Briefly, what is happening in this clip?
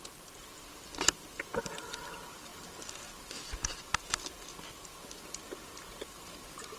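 Underwater sound picked up by a snorkeler's submerged camera.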